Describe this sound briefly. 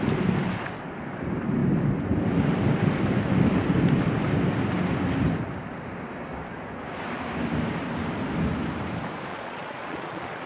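Heavy rain falling steadily on the road and roofs.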